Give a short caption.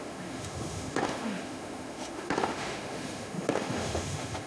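Tennis rally.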